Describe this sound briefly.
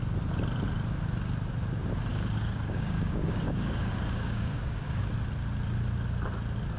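Motorcycle engine running as the bike sets off.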